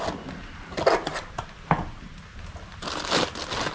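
Plastic bag and paper packaging crinkling and rustling as a new ignition power pack is unwrapped by hand, with a few sharp clicks about one and two seconds in and a longer stretch of rustling near the end.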